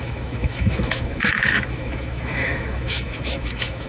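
Light clicks and ticks of a metal crochet hook working yarn, with a short cluster of sharper clicks about one and a half seconds in and fainter ticks later.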